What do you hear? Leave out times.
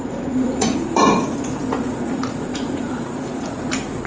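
Stainless-steel vessels clinking against each other and the counter while gram-flour batter is mixed by hand and water is poured in.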